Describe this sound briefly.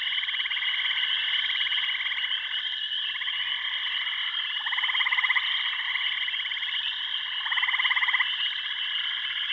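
Dense chorus of frogs calling without a break.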